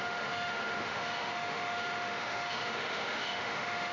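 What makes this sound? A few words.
diesel locomotive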